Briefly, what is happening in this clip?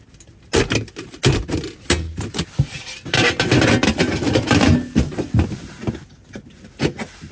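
Thin stainless steel panels of a flat-pack Pomoly camp oven clinking, tapping and knocking together as they are slotted into a box, in irregular light strikes with a couple of longer scraping stretches.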